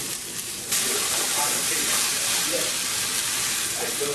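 Potato pancake batter sizzling in hot Crisco shortening in a stainless steel frying pan. About half a second in, the sizzle suddenly gets louder as another spoonful of batter goes into the hot fat, and it stays loud.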